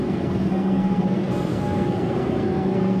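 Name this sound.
train, bus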